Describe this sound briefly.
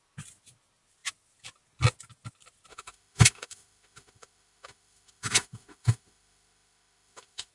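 Hands handling a vacuum cleaner's motor control circuit board, its wires and the plastic motor housing: a few scattered clicks and knocks of plastic.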